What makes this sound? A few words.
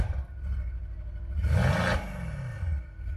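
car engine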